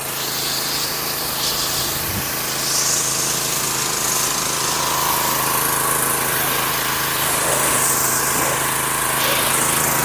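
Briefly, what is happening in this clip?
Pressure washer running steadily: a constant motor drone under the hiss of the spray.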